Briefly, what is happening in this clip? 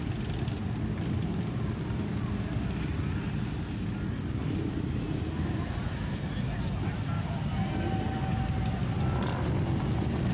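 Harley-Davidson V-twin motorcycles riding past one after another, engines loud and continuous, swelling as each bike goes by, with voices of onlookers underneath.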